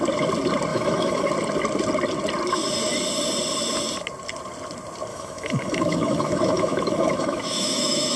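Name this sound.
scuba regulator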